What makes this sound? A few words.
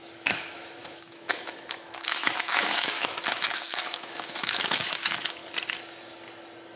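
card pack wrapper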